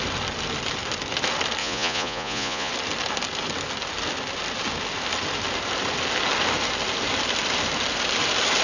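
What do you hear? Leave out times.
Heavy rain falling on a moving car's windshield and body, heard from inside the car as a steady hiss that slowly grows louder.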